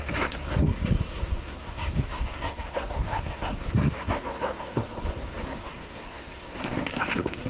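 Cockapoo panting faintly in short, uneven breaths, louder near the end as it runs up close.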